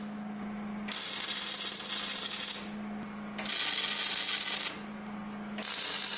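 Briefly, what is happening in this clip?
Wire-feed (MIG) welder arc crackling as it welds steel tubing.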